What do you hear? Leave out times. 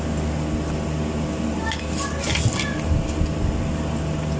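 Light clicks and small metallic clinks from the parts of a mixer grinder motor being handled and fitted back together by hand.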